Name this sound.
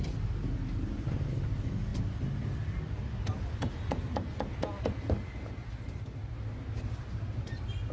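cleaver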